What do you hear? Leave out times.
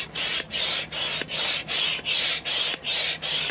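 Hand pump inflating an inflatable tent's air beam through a hose.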